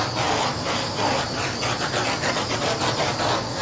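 A steady hiss with a faint, even pulsing about three times a second from a small handheld tool worked over a wet acrylic pour painting, cut off with a click at the very end.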